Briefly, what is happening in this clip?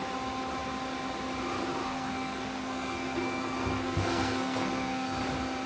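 Several robot vacuums running at once: a steady whir of motors and brushes, with several steady hums of different pitches layered together and a few light knocks.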